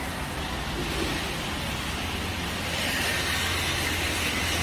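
Street traffic noise: vehicles running with a steady low rumble that grows a little stronger about three seconds in.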